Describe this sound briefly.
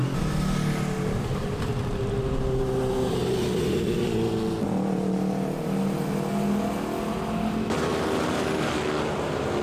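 Sport motorcycle engines revving and accelerating, the pitch rising and falling again and again as the bikes shift and ride past.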